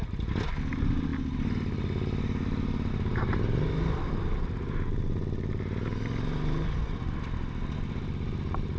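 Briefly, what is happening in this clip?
KTM 950 Super Enduro's V-twin engine pulling away and riding on.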